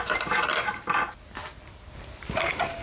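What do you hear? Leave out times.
Drill bit being changed in a steel collet chuck: a spanner working the collet nut.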